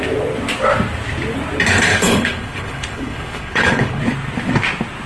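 Aluminium pressure cooker lid being put on the pot and closed. Metal clatters against metal about two seconds in, then there is one sharp clank a little before four seconds, with a few lighter knocks.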